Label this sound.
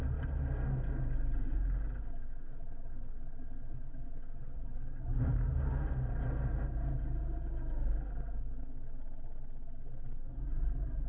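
outboard motor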